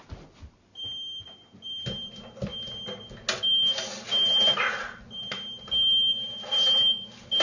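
Smoke alarm sounding a high, repeating beep, set off by smoke from food burning in a toaster oven. Knocks and bumps of hurried handling come in between the beeps.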